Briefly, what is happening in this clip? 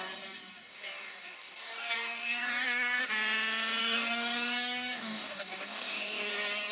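KZ125 shifter kart's 125cc two-stroke engine revving hard.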